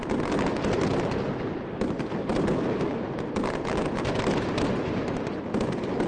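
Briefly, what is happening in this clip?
Fireworks display.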